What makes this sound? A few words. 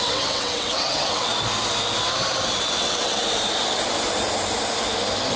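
quadcopter drone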